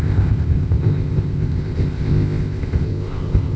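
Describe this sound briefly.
Motorcycle engine running steadily under the rider.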